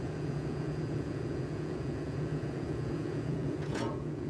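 A steady mechanical drone, with one short sharp click about three and a half seconds in.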